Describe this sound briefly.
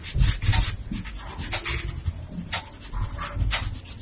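Graphite pencil shading on paper: faint, short, quick rubbing strokes in an irregular run.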